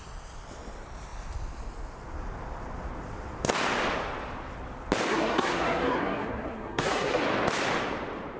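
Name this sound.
firework cake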